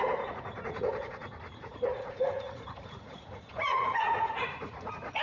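Labrador retrievers barking in short calls: one bark just after the start, a few quieter ones in the middle, and a burst of several barks in the last two seconds.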